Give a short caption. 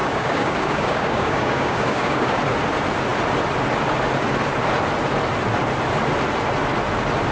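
Steady rain, falling without a break or any single loud drop.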